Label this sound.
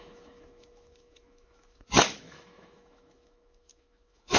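gunshot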